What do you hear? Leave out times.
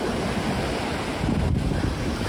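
Wind rushing across the phone's microphone in a steady noise.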